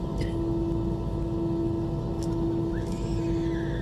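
Cabin noise of an Airbus A320 waiting on the ground with its CFM56 engines idling: a steady low rumble with a constant hum through it.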